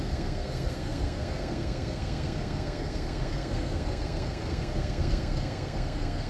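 Steady road and engine noise heard from inside a truck's cab while driving: an even low rumble.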